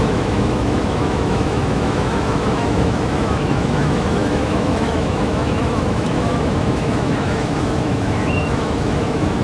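Honey bees buzzing at a hive entrance: a steady hum of many wings, with the pitch of single bees wavering as they fly in and out close by.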